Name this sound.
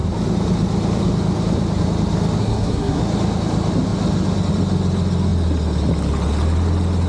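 truck engine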